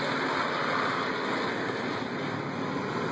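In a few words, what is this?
tractor engine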